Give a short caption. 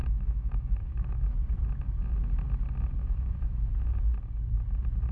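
Polaris RZR side-by-side's engine running steadily while it drives over a rough dirt trail.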